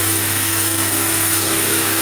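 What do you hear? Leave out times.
Detroit Diesel 4-53T turbocharged two-stroke mechanical diesel running on an engine dynamometer.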